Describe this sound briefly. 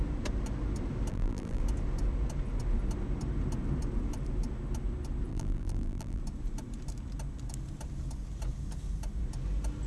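Car driving at road speed heard from inside the cabin: steady engine and tyre rumble.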